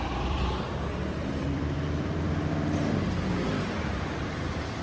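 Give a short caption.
Transit buses and a delivery truck passing close by, their diesel engines running and swelling as each pulls away.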